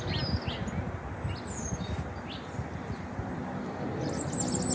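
Small birds chirping: scattered short high calls, then a quick run of notes near the end, over a low, uneven rumble of outdoor background noise.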